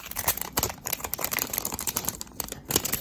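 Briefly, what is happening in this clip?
Packaging crinkling and rustling as a nail-art charm wheel is unwrapped by hand.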